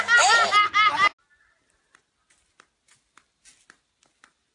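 A woman laughing loudly in quick repeated rising-and-falling bursts, cut off abruptly about a second in, followed by near silence with a few faint clicks.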